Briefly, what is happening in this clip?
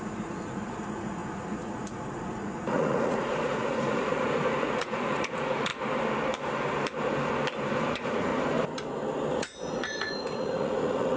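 Hand hammer striking spring steel on an anvil in a string of blows. About six of them ring out clearly.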